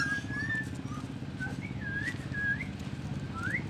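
Puppies whining: short, thin, high-pitched whimpers that rise and fall, repeated many times, over a steady low hum.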